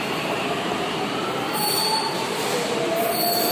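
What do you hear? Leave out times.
São Paulo Metro Line 1 electric train standing at the platform with a steady hum.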